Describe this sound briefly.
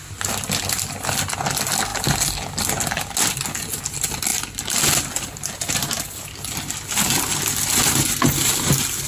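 Clear plastic bag crinkling and rustling in repeated bursts as a backpack is pulled out of it and unwrapped.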